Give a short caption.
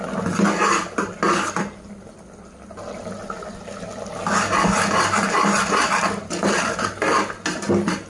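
Steel ladle stirring a wet curry in an aluminium pressure cooker pot, clinking and scraping against the metal.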